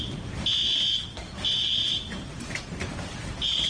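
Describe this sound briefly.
Building fire alarm sounding its pulsing high beep in the three-beep evacuation pattern: three beeps, a pause.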